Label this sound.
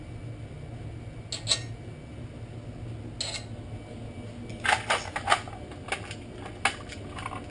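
hand tools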